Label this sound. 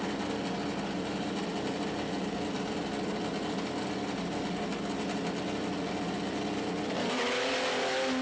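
race car engine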